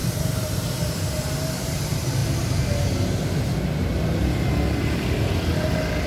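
Road traffic: a motor vehicle's engine running, a steady low rumble with hiss.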